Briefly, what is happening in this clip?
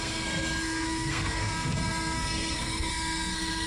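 Wood pallet block hot press line running, its motors giving a steady hum and whine, with a few faint ticks.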